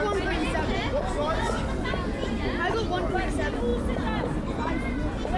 Holland Park, Ilchester Pl, Kensington, London, UK - Holland Park